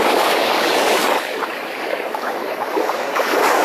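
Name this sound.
sea waves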